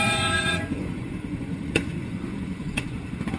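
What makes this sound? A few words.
car horn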